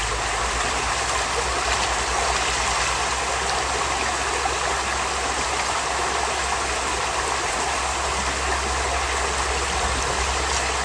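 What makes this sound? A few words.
stream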